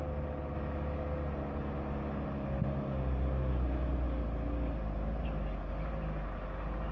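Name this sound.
truck engine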